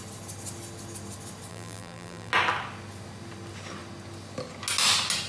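Salt shaker shaken over a bowl of eggs with faint ticking, then a sharp ringing clink about two seconds in and a short clatter of kitchenware near the end.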